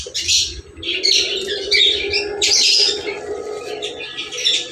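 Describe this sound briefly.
Birds chirping in quick, irregular bursts, with a faint steady hum underneath.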